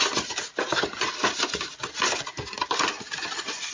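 A sheet of laid cover-weight paper being bent back and forth along its fresh creases by hand to exercise the folds. It crackles and rustles in quick, irregular clicks.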